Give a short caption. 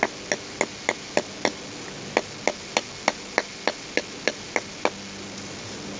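Ovecka bushcraft knife chopping into a black locust twig.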